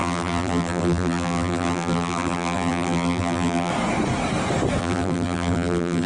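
Steady, dense rushing noise of a large cargo aircraft's machinery running.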